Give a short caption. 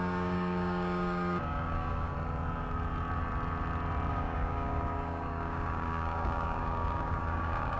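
Powered parachute's Rotax 447 two-cylinder two-stroke engine running at high power through take-off and climb-out.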